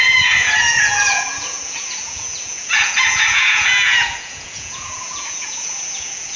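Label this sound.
rooster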